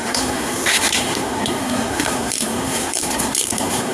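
Short, irregular metallic clicks and scrapes of a hand ratchet and socket working a water pump mounting nut loose, a few clicks at a time, over a faint steady hum.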